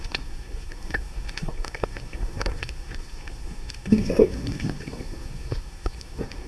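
Underwater sound picked up by a submerged camera: scattered faint clicks and crackles, a short gurgle of bubbles about halfway, and louder sloshing and splashing near the end as the camera reaches the surface.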